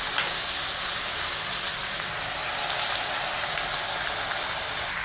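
Pork cubes sizzling steadily in hot oil in a metal wok as they render their fat.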